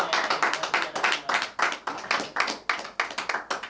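A small audience clapping: a fast, irregular patter of individual hand claps that cuts off suddenly at the end.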